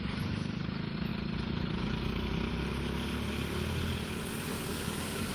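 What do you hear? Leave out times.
Diesel engine of a light cargo truck running as it drives slowly across a rough, potholed junction.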